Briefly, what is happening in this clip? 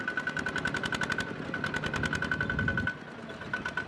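Single-cylinder diesel engines of Kubota two-wheel walking tractors chugging with a fast, even knock as they pull loaded trailers.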